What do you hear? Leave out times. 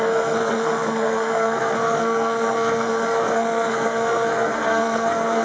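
Claas Jaguar self-propelled forage harvester chopping maize, with a tractor running alongside: a loud, steady mechanical whine over engine noise.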